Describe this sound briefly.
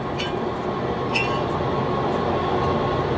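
Large engine lathe running, spinning and turning a cast-iron truck brake drum: a steady machine rumble with a few short clicks.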